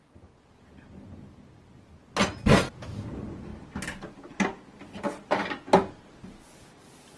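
Cookware and utensils knocking and clattering in a pull-out kitchen drawer as they are moved and fitted into place: a pair of sharp knocks about two seconds in, then several lighter knocks over the next few seconds.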